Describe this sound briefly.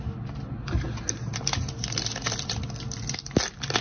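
Foil wrapper of a Magic: The Gathering booster pack crinkling as it is torn open.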